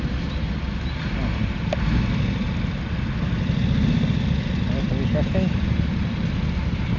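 Engines of old military vehicles running as a convoy moves off across grass, a motorcycle among them, with people's voices in the background.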